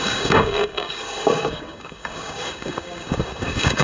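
Handling noise: rubbing and scattered knocks against wood, with one loud sharp knock about half a second in and a cluster of knocks near the end.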